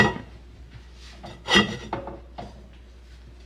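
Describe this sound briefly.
Heavy enamelled cast-iron lid being set onto a Dutch oven.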